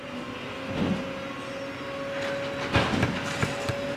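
Leather-cutting clicker press in a shoe factory: a steady machine hum with a thin whine, a sharp knock about a second in and a cluster of knocks near the end as the press cuts through leather.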